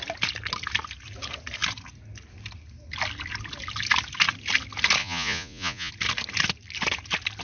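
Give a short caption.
Hands scooping and stirring muddy water and wet mud in a small water-filled hole, giving irregular splashes, sloshes and squelches.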